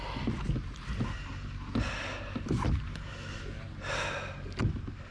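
Hollow knocks and clunks from a plastic Hobie Compass kayak and its pedal drive being handled by hand, the loudest about two and a half seconds in, with two short rushes of hiss in between.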